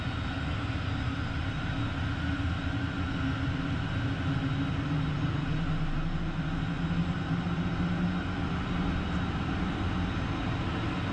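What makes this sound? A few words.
jet engine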